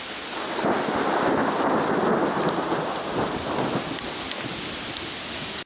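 Thunder rumbling and crackling over steady rain from a severe thunderstorm. It builds about a second in, slowly fades, then cuts off abruptly near the end.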